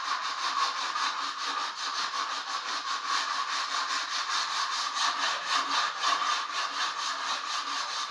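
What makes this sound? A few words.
power sander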